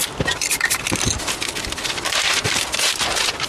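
Spray-paint art materials being handled on a worktable: a short hiss at the start, a few sharp clicks and knocks from spray cans and caps, then a magazine page rustling as it is pressed flat onto the poster board.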